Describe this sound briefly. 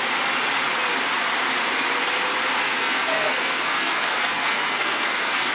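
Scania K310UD double-decker bus's engine and drivetrain running under way: a steady rushing noise with a faint whine that wavers slightly in pitch.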